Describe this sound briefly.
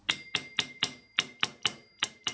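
Light hammer taps driving a camshaft timing sprocket home over its tight-fitting dowel drive pin.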